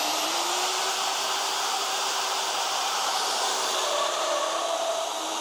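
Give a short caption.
A Vevor magnetic drill's motor spins up with a rising whine and runs while an annular cutter bores into steel.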